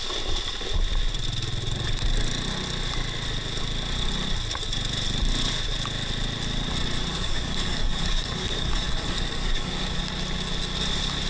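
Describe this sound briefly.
Two-wheel-drive off-road motorcycle's engine running while riding, its pitch rising and falling with the throttle.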